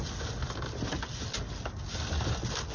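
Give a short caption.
Small clicks, knocks and rustles of things being moved about in an overhead cupboard, about half a dozen sharp taps spread through, over a low steady hum.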